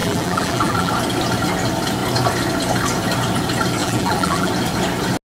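Aquarium water trickling and splashing steadily, as from a filter's outflow falling into the tank, with many small drip-like splashes over a faint low hum. It cuts off suddenly near the end.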